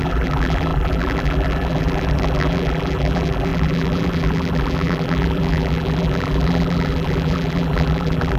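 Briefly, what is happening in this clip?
Helicopter in flight heard from inside the cabin: the steady drone of the engine and rotor, with a faint high whine above it.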